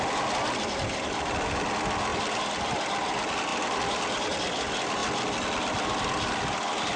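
Fishing boat's engine running steadily, with a continuous rush of wind and water.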